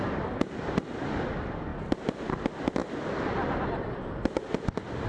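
Fireworks display going off: scattered sharp bangs and crackles, with a quick run of them about four and a half seconds in, over a constant noisy background.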